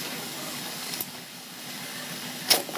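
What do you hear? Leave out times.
A few short metallic clinks and taps as the steel shaft and coil-spring drum of a rolling shutter are handled, over a steady low hiss.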